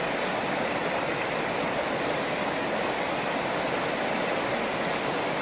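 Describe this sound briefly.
River water flowing fast over rocks and small rapids, a steady, unbroken sound of running water.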